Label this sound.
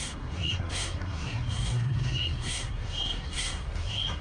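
smoke machine pump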